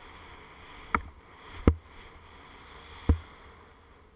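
A run down a powder snow slope picked up by a body-worn action camera: a steady swishing hiss of snow under the ride, broken by three sharp knocks about one, two and three seconds in as the camera jolts.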